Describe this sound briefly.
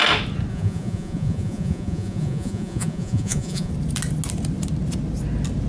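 Small plastic clicks and clinks from an HP 63XL ink cartridge and its green plastic protective cover being handled and set down, with two short louder scraping noises.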